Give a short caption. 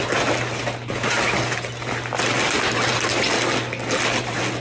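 Rustling, crinkling and small irregular knocks as a fabric backpack is rummaged through and items are pulled out of it, over a steady low hum.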